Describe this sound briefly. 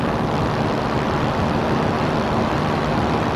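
CGS Hawk ultralight's engine and propeller running steadily in flight at an unchanging pitch, over a constant rush of wind.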